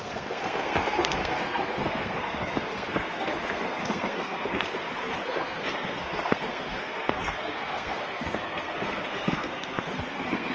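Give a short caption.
Steady rain falling, with scattered drops clicking on hard surfaces.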